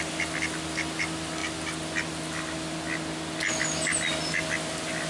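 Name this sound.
duck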